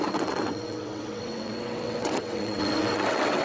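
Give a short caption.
Bissell CleanView upright vacuum running with a steady motor whine whose pitch shifts as it is pushed over carpet, broken by about six loud bursts of crunching and rattling as pencil-top eraser caps are sucked up through it.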